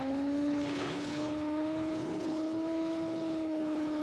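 Drag-racing engine held at high, steady revs, its pitch creeping slightly upward, with tyre noise around a second in.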